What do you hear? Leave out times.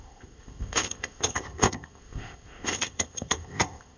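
Metal wrench clicking and clinking on the fitting as a braided dishwasher water supply line is tightened onto the sink's shut-off valve. The clicks are scattered.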